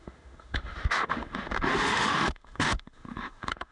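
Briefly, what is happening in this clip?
Camera handling noise: a few sharp knocks and a loud rubbing rush directly on the microphone while the camera is turned around in the hand.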